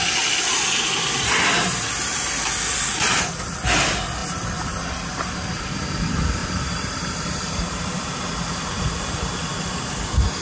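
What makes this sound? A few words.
steam locomotive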